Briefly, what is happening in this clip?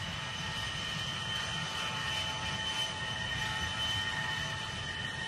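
A-10 Thunderbolt II's twin TF34 turbofan engines at takeoff power on the runway roll: a steady high whine over a low rumble, slowly growing louder.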